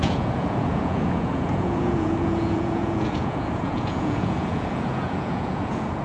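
Steady urban traffic noise: a continuous wash of road traffic, with a brief faint steady tone about two seconds in.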